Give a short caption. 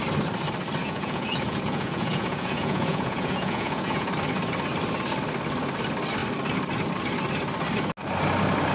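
Sonalika tractor's diesel engine running steadily as the tractor drives along, heard from the driver's seat.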